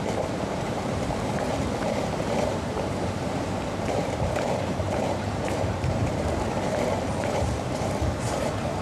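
Elos longboard's wheels rolling steadily over street asphalt, a continuous low rumble with a few sharp clicks.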